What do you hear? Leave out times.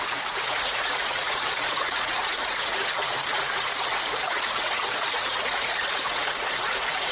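Shallow stream water running over rocks, a steady trickling and splashing.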